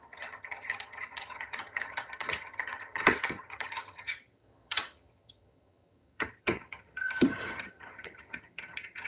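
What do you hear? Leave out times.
Small screwdriver backing out the bottom-plate screws of a mini PC's metal case: three spells of rapid fine clicking and scraping as the screws turn, with single clicks and taps between them.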